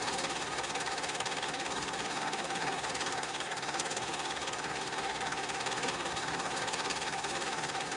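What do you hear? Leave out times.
Steady mechanical whirring with a constant whining tone, unchanging and without any beat or pause.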